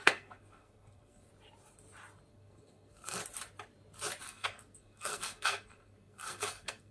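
Kitchen knife chopping fresh dill on a plastic cutting board. A couple of crisp cuts come near the start, then a pause, then a string of spaced chops from about three seconds in.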